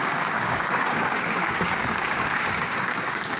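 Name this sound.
applause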